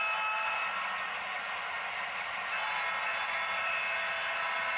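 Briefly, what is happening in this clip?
Onboard sound of HO-scale Southern Pacific GP9 diesel locomotives from their LokSound DCC decoders as the model train runs past.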